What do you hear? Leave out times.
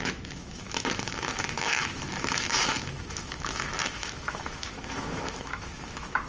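Hands crushing and crumbling blocks of gym chalk in a bowl of loose chalk powder.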